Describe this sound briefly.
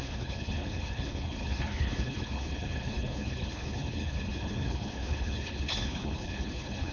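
Small homemade propane forge burner running, a steady low rumble of burning gas as the forge heats up for the blade's quench.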